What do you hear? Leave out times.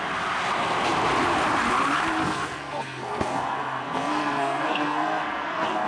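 Rally car's engine revving hard as it passes and accelerates away along the stage, its pitch rising and dropping with the gear changes. Tyre noise on the road surface is mixed in.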